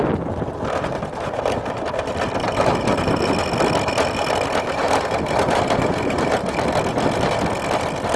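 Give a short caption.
Aluminum jon boat on a wheeled dolly rolling over gravel and pavement: a steady rattling of the wheels and the hull.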